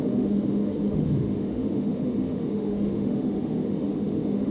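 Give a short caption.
Cabin noise of an Embraer 195 taxiing, its GE CF34 turbofans at low power: a steady hum with held low tones.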